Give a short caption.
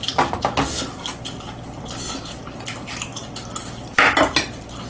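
A metal spoon clinking and scraping against a thin yellow aluminium pot and a small bowl while eating. It is a scattered run of light clicks.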